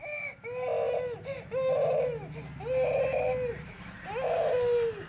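Young child crying in a rhythmic run of wails, about one a second, each rising and falling in pitch.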